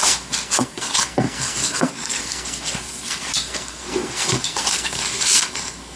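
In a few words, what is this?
packaging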